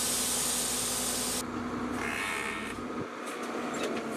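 Flatbed tow truck running with a steady hum, under a loud hiss that stops abruptly about one and a half seconds in; a few light knocks and rattles follow near the end.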